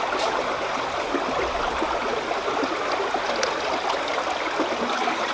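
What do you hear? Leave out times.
Shallow stream running steadily, with a few brief splashes as hands wash octopus in the water.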